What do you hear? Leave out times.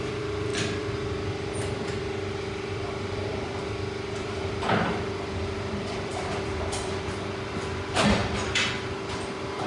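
Tire-shop work at a tire changer: a steady machine hum under scattered clicks and metal clanks as a tire is worked onto a wheel.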